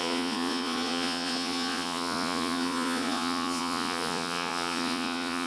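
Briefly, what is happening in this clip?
Spindle moulder running and cutting a profile into a wooden workpiece: a steady machine whine over the hiss of cutting, its pitch sagging briefly a few times as the cutter takes the wood.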